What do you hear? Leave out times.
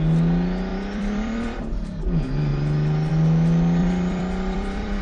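Turbocharged RB20DET straight-six in a Nissan 240SX pulling hard through two gears.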